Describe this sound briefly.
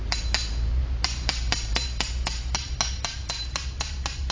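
Tent peg being hammered into the ground: two strikes.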